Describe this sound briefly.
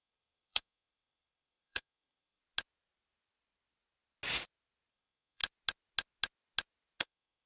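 Kodi Confluence menu navigation sounds. Single sharp clicks mark each cursor step between menu items.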